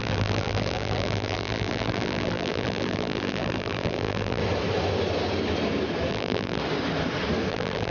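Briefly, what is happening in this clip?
Passenger coaches passing at close range, their wheels rumbling and clattering over the rails.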